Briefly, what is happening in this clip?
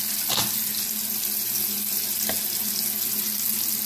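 Bathroom faucet running steadily into a sink basin, the water splashing over a silicone brush-cleaning mat held under the stream, with a few light knocks.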